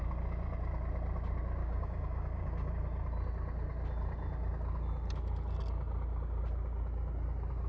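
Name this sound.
engine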